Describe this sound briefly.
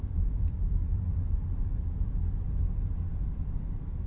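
Car driving, heard from inside the cabin: a steady low rumble of engine and road noise.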